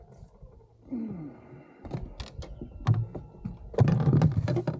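Quick clicks and knocks of a fishing rod and landing net being handled on a kayak as a bass is netted, busiest and loudest near the end.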